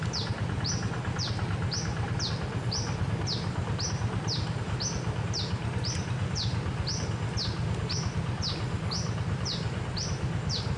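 A bird calling over and over in short high notes, about two a second, alternating rising and falling, that stop about ten and a half seconds in. A steady low hum runs underneath.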